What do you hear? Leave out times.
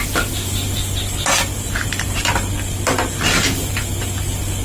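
Serving spoon and crab shells knocking and scraping against a metal tray and wok as cooked mud crabs are ladled out.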